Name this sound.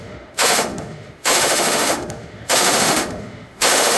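rifle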